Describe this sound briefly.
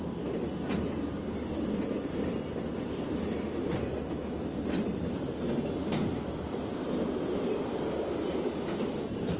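Freight cars of a passing train rolling by in a steady rumble, the wheels clicking over rail joints.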